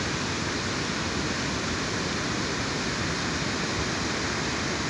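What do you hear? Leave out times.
Steady rushing of a mountain stream in flash flood, a muddy torrent in spate after heavy rain.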